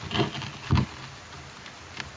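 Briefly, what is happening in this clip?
A utensil knocking against a small cup while stirring cornstarch and water for oobleck.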